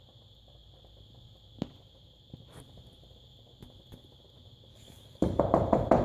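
A few small sharp clicks over a quiet background, then, about five seconds in, a quick run of loud taps, roughly seven a second, lasting about a second and a half.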